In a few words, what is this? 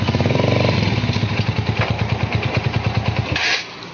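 motorcycle engine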